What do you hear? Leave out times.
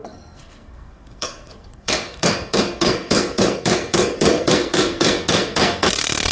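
A small hammer striking the thin steel ocular plate of a helmet laid on foam.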